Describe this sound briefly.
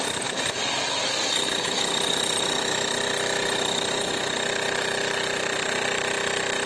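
DCK 11 kg electric demolition hammer chiselling concrete, hammering steadily without a pause.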